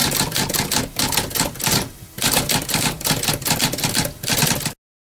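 Typewriter keys typing in a quick run of sharp keystrokes, with a short pause a little over one and a half seconds in. Typing resumes with a firm strike and stops about four and a half seconds in.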